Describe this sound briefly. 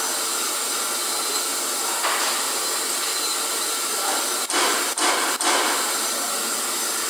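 Steady hissing machinery noise from a tube-processing machine running in a factory hall.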